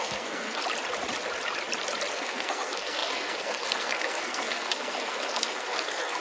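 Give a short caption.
Shallow stream running steadily over rocks: an even rush and trickle of water.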